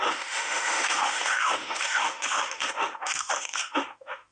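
Block ice coated in matcha powder crunching between the teeth: sharp cracks as the ice breaks, then dense crunching and chewing, with a short lull and another loud crack near the end.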